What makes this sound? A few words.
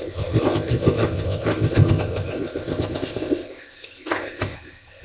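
sewing machine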